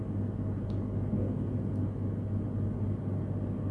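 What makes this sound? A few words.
background hum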